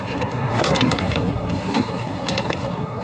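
Flare nut wrench clicking against the brake-line flare nuts and fittings on a hydraulic brake booster as the nuts are given their final tightening. The clicks come at irregular spacing, a few a second, over faint steady background noise.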